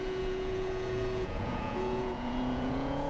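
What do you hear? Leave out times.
Kawasaki Ninja ZX-10R's inline-four engine accelerating through the gears in short pulls.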